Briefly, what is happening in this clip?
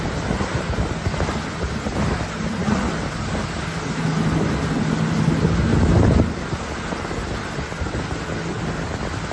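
Tow boat's engine running steadily at speed with a low hum, mixed with heavy wind buffeting the microphone and the hiss of the churning wake.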